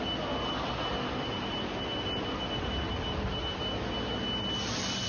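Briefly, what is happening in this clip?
Steady running noise of factory machinery with a constant high-pitched whine.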